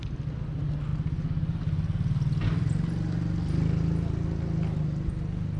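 A motor vehicle's engine running with a low, pulsing rumble. It grows louder from about a second in and drops away near the end, like a vehicle passing close by.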